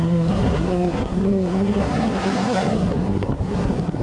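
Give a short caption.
Quadcopter drone's electric motors and propellers whining steadily, several pitches that glide up and down as the drone changes speed and turns.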